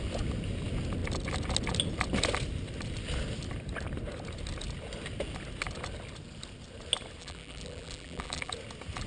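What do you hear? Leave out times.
Mountain bike rolling along a dirt trail covered in dry leaves, with steady wind rumble on the microphone and tyre noise. Scattered clicks and rattles come from the bike over bumps and roots.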